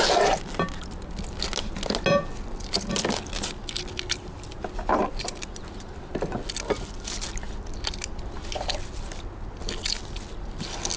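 Close-up food-preparation handling sounds: scattered small clicks and crackles, including boiled eggshells crackling as they are peeled by hand. About two seconds in there is a sharp clink with a short ring, like a glass bowl being knocked.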